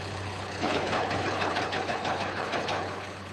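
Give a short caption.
Caterpillar D5K crawler dozer's diesel engine running steadily while the blade's hydraulics are cycled through angle and tilt to work the fluid through the system.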